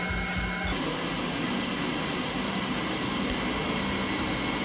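Santoker STK sample roaster's blower fan running with a steady, even fan-like noise, the machine's normal baseline sound.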